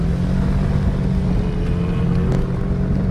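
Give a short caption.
Yamaha N-Max 125 scooter's single-cylinder engine under way in traffic, its note climbing steadily as it pulls away, dropping, climbing again and holding.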